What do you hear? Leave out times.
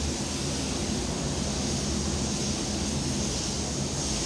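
Paint spray gun hissing steadily as it lays the final even coat of Cromax Pro waterborne basecoat, held farther from the panel to even out the colour. A steady low hum runs underneath.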